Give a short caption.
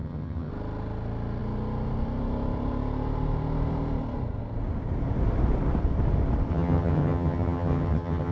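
Motorcycle engine running at road speed, its pitch climbing as it accelerates through the gears.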